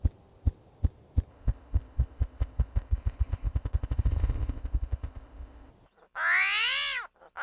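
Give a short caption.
Male ruffed grouse drumming.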